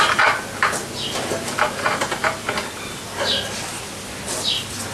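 Light metal clicks and knocks from exhaust parts being handled and fitted on a small engine by hand: a few sharp ones in the first second, then scattered faint ticks. A few short, high, falling chirps come through now and then.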